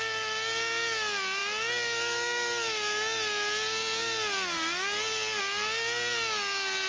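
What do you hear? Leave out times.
Angle grinder running steadily, its whine dipping in pitch again and again as the spinning disc is pressed into the truck's rocker panel area, grinding off paint and rust to bare metal for welding.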